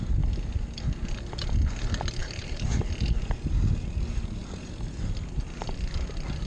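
Bicycle riding over concrete and brick paving, heard as wind buffeting the camera microphone in uneven low gusts along with tyre rumble and scattered light clicks from the bike.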